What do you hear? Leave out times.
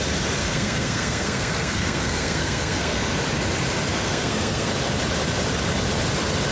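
Floodwater rushing.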